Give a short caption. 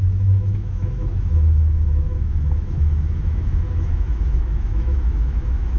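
Street traffic rumbling close by.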